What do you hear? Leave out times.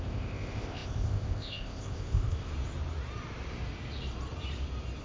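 Purple sunbirds chirping.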